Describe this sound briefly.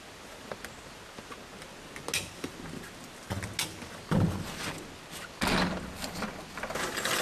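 Camping gear being set up by hand: scattered light metal clicks and clinks from a folding cot frame, table and tent poles, with nylon fabric rustling.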